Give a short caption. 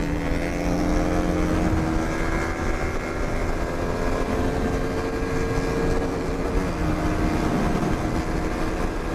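Motorcycle engine running under way.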